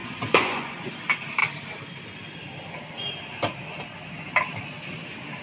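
A metal spoon stirring chicken masala in a small aluminium pressure cooker, scraping and clinking sharply against the pot a handful of times over a steady sizzling hiss.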